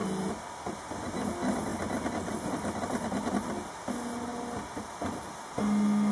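RepRap Mendel 3D printer's stepper motors whining as the print head moves while printing, a run of short tones that jump in pitch with each move, with fast ticking between them. Near the end one steady tone is held for about a second, the loudest part.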